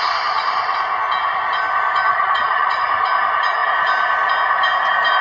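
Onboard sound of Rapido HO scale FP7 locomotives: diesel engine sound played through their small speakers, steady and thin with no deep bass. Faint regular ticking runs through it, and a ringing tone joins about one and a half seconds in.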